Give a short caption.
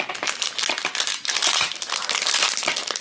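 Clear plastic blind-bag packaging crinkling and crackling as hands handle and squeeze it, a dense, irregular run of crackles.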